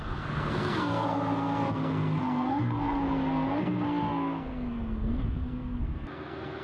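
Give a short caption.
Audi R8 LMS race car's 5.2-litre V10 at high revs on track, pitch climbing and dropping sharply with gear changes as the car passes.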